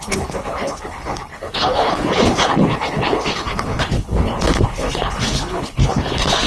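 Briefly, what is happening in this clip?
Large dogs panting close to the microphone, with scattered knocks and shuffling as they move about.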